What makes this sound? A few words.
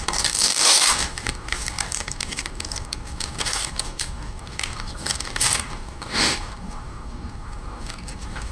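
foil wrapper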